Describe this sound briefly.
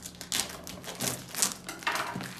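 Thin plastic mailer bag crinkling and tearing in irregular bursts as it is ripped open and pulled off a cardboard box.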